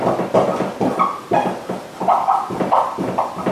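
Dry-erase marker writing on a whiteboard: a string of short, irregular strokes and squeaks as the words are written out.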